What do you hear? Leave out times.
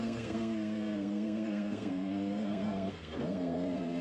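Dirt bike engine being ridden off-road, its pitch rising and falling constantly with the throttle and gear changes.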